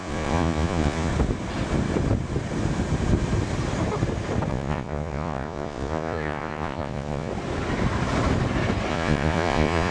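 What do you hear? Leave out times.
Passenger train running at speed, heard from an open car window: a steady rush of wheels on rail and wind.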